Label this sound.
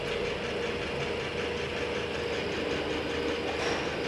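lathe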